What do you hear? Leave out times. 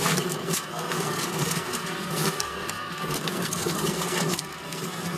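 Drum-type chicken plucker running: its motor hums steadily while the spinning plate tumbles a scalded chicken carcass against the rubber plucking fingers, with irregular knocks and slaps and spraying water.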